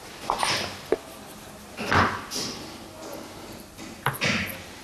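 A few light metallic clicks and taps from handling a piston's connecting rod and its bearing shell while the piston sits in a ring compressor, with the sharpest click a little over one and a half seconds in and a quick cluster near the end.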